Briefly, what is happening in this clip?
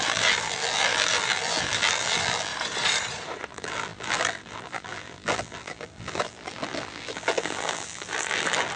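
Hand ice auger drilling through thick lake ice.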